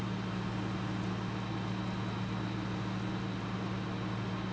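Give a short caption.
Fire engine's diesel engine running at a constant high speed to drive its pump, supplying water to the hose line: a loud, unbroken drone that holds one pitch.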